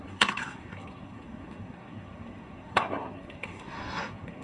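Metal perforated ladle scooping boiled chickpeas out of an aluminium pressure cooker: a clink against the pot just after the start, a louder knock about three seconds in, then a brief splash of cooking liquid draining back through the ladle.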